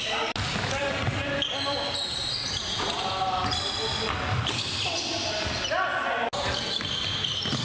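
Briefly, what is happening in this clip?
A basketball bouncing on a gym's hardwood floor during live play, echoing in a large gymnasium, with players' voices calling out over it.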